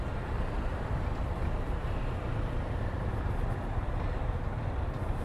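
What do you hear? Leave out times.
Wind rushing over the camera microphone on a moving motorcycle, with the Honda CG 150 Fan's single-cylinder engine running underneath, steady throughout.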